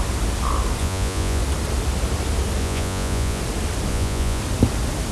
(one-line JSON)
{"title": "Beluga whales taking breaths in the fjord 64M5+9P L'Anse-de-Roche, QC, Canada - Beluga whales taking breaths", "date": "2021-10-26 11:46:00", "description": "The sounds of beluga whales surfacing to breathe as heard in the autumn forest high above the fjord. Two ravens pass by overhead. 3 of us watched and listened shuffling a little in the dry red and brown leaves underfoot. Such a peaceful spot and a very effecting experience. Sometimes the whales could be seen very briefly as they breached and disappeared.", "latitude": "48.23", "longitude": "-69.89", "altitude": "22", "timezone": "America/Toronto"}